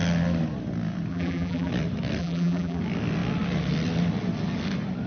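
Racing quads (ATVs) running around a dirt track, their engines making a steady, loud drone whose pitch wavers as the riders work the throttle.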